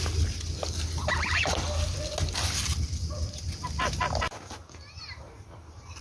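A few short bird calls over a low steady rumble, with a sharp click about two and a half seconds in. The rumble stops abruptly about three-quarters of the way through, leaving only faint sound.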